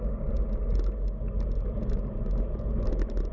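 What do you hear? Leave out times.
Steady rushing and rumbling of wind buffeting a road bike's handlebar-mounted camera microphone, with tyre and road rumble, while riding. Frequent small clicks and rattles from the bike and mount over bumps in the pavement.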